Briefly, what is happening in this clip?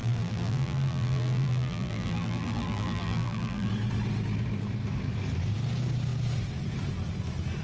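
Car engine running at a steady low rumble.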